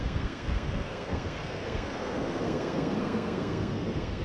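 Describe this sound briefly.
Ocean surf washing ashore in a steady wash of noise, with wind buffeting the microphone.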